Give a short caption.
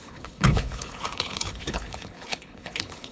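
Wire nuts being twisted off and the supply wires handled by hand at a dishwasher's electrical junction box: small, irregular clicks, rattles and rustles, with a few louder knocks.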